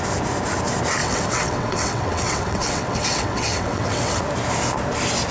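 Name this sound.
applicator pad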